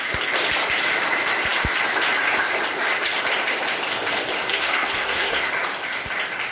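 A class of schoolchildren applauding together, many hands clapping steadily for about seven seconds.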